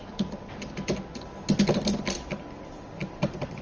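Typing on a computer keyboard: irregular keystrokes, with a quick run of louder keys near the middle.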